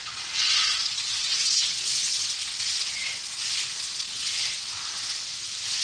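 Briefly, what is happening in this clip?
Onion paratha sizzling in ghee on a hot iron tawa.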